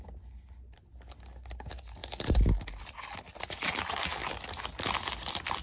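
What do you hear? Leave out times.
Clear cellophane wrap being torn open and peeled off a cardboard perfume box, a long stretch of crinkling and crackling plastic.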